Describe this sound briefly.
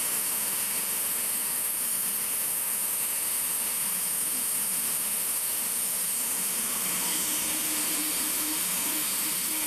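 Wood-Mizer LT40 portable bandsaw mill running, its engine steady as the band blade cuts through a maple log.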